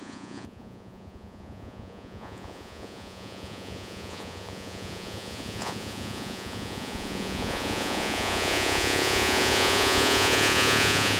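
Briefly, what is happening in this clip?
Mercedes-Benz G-Class SUV engine running under load as it climbs a steep rocky slope, heard across several edited clips.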